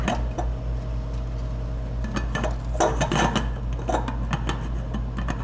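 Glassware and metal bar utensils clinking and clattering as they are handled on a bar counter, in scattered short knocks that are busiest about three seconds in, over a steady low hum.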